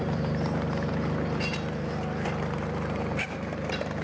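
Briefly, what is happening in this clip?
A steady low mechanical hum with light clicks and taps scattered over it.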